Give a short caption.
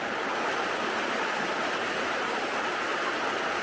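Water rushing steadily down waterfall cascades in a forest burn.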